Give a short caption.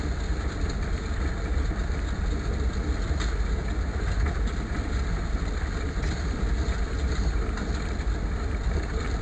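IMT 539 tractor's three-cylinder diesel engine running steadily under load while pulling a harrow.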